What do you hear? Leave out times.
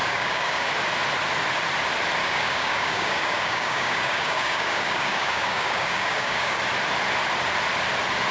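Steady, even rushing noise like running water, unchanging in level, with no distinct clicks or calls.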